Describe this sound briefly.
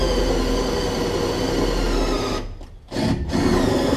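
Einhell TE-CD 12 Li 12-volt cordless drill driver drilling a 6 mm hole through a 2 mm-thick metal tube, its motor whine wavering in pitch as the bit cuts. The drill stops and restarts several times.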